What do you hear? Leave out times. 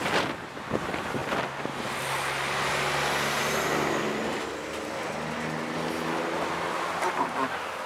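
Road traffic passing close by, with a vehicle's engine note rising and falling through the loud first part.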